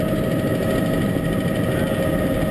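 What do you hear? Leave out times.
Light helicopter's engine and rotor running steadily, heard from inside the cabin: a steady whine over a dense low churn.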